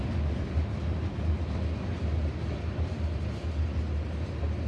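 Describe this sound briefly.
Long freight train of covered hopper cars rolling past, a steady rumble of wheels on rail with no break.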